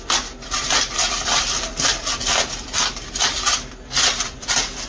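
Hand-held pepper grinder being twisted over steaks: a quick series of short grinding strokes, about three a second.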